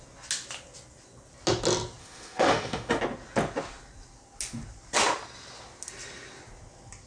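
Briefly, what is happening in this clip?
Hands working at a hot sauce bottle, picking and peeling the plastic seal off its cap: a scatter of small clicks, taps and crinkles.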